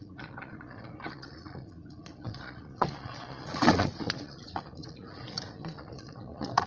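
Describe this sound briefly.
Water dripping and splashing, with scattered knocks, clicks and rustles, as a line of collapsible net crab traps is hauled from the sea and stacked in the boat's hull.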